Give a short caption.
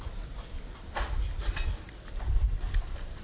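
Kitchen scissors snipping through a raw mantis shrimp's shell: a scatter of sharp clicks, over bursts of low rumble.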